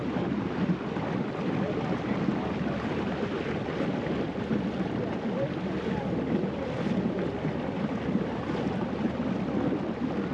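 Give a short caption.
Boat under way on the water: a steady rush of water and engine noise, with wind buffeting the microphone.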